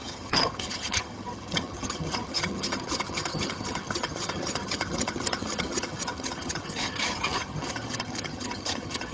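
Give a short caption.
Antique Willcox & Gibbs chain-stitch sewing machine running and stitching fabric: rapid, even mechanical clicking of the needle mechanism.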